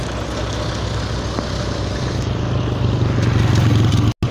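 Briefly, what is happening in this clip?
Diesel engines of sugar-beet-laden trucks running as they pass close by, a steady low engine drone.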